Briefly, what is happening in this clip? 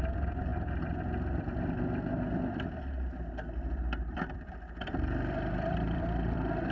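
ATV engine running while under way, with a steady whine over the engine note.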